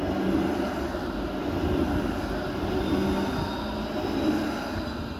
Soundscapes > Urban
ratikka3 copy
traffic, tram, vehicle